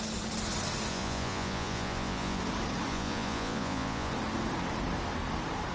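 Siemens Desiro electric multiple unit standing at the platform, its onboard equipment giving a steady low hum, with a brief hiss near the start.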